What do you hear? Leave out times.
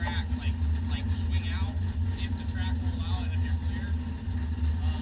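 Dirt-track sport modified's engine idling, heard through an onboard camera inside the car.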